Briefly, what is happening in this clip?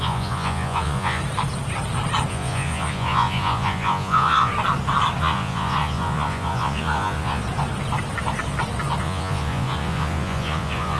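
Wetland animal calls.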